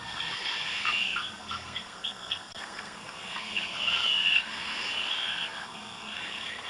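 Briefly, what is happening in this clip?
Magnificent frigatebird breeding colony: many birds giving rapid rattling, chattering calls that overlap without a break.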